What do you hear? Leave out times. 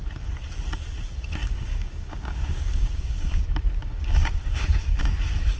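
Wind rushing over a pole-mounted camera's microphone on a fast ski descent, a steady low rumble, with the hiss of skis cutting through soft snow swelling and fading with the turns.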